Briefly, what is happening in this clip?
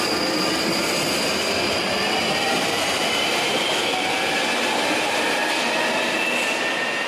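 London Underground Northern line 1995 Stock tube train pulling out of the platform, its traction motors whining and rising in pitch as it accelerates over the running noise of wheels on rails.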